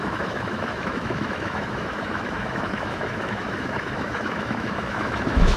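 Water pouring from an outlet pipe into a pond, a steady splashing rush. Near the end there is a brief, louder low rumble.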